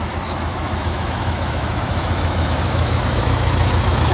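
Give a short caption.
A pair of Class 20 diesel locomotives with English Electric 8SVT engines runs past.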